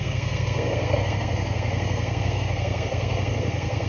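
KTM 890 Adventure R's parallel-twin engine idling steadily.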